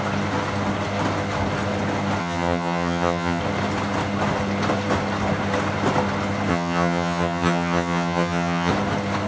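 Beko WM5122S front-loading washing machine tumbling wet curtains during its rinse: a steady motor hum from the turning drum, with water sloshing and the wet fabric slapping and splashing as it drops.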